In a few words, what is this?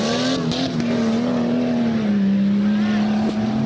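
truck engine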